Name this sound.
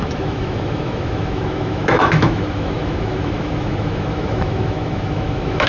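kitchen tap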